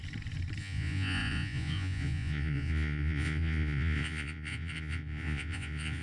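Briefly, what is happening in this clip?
Mountain bike riding with wind buffeting the microphone, a heavy rumble.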